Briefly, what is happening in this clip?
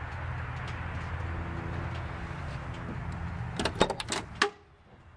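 Pontiac 400 V8 with Tri-Power carburettors idling steadily.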